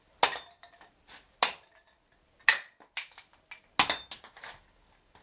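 Hammer smashing a small chrome gear knob on a concrete floor: four hard blows about a second apart, with a few lighter knocks between. A thin metallic ring hangs on after the strongest blows.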